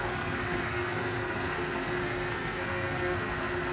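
Daewoo Puma 200MS CNC turn-mill center running with its live tooling switched on: a steady machine hum with a faint high whine.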